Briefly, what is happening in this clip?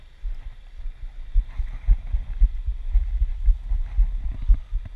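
Wind buffeting the microphone as a loud, uneven low rumble, with a few sharp knocks from handling the phone and fishing gear.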